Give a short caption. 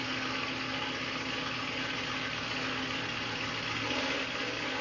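A car engine idling steadily, heard at the exhaust tip just after start-up.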